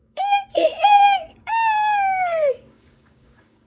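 A child's high-pitched wordless voice: a few short notes, then a long drawn-out note that slides down in pitch.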